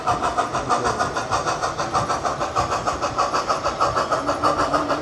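O gauge model steam locomotive chuffing, with steady, even beats at about four to five a second as it runs along the track.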